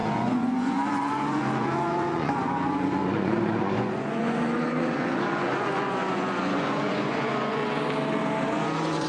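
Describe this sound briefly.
Race car engines lapping a circuit, led by a Renault Mégane Trophy's V6. Several engine notes overlap, climbing in pitch under acceleration and dropping off on lifts and downshifts, over and over as the cars pass.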